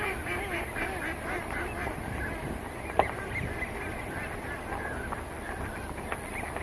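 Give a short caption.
A large flock of waterbirds on open water calling, many short calls overlapping into a steady chorus.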